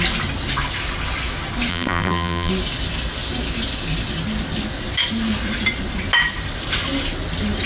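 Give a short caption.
Kitchen tap running steadily into a sink.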